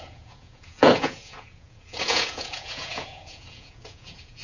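A single sharp knock about a second in, as a hard object is set down on a table, followed by about a second of rustling as items are handled.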